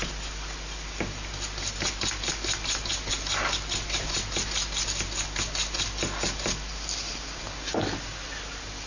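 Rapid, rhythmic scrubbing strokes, several a second, as a freshly reballed A8 CPU is cleaned with a cleaning liquid. The strokes stop about seven seconds in, and a single knock follows about a second later.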